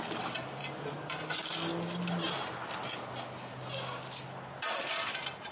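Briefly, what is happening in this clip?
Shovel digging in the sandy soil of a fence post hole.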